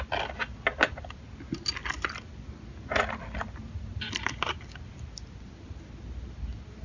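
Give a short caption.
Metal jewelry clinking and rattling as fingers handle a ring and pick through a tray of gold-tone chains.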